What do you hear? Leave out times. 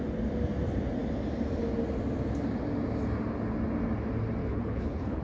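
Steady traffic on an elevated ring road, with lorries passing: a continuous low rumble of engines and tyres that does not let up.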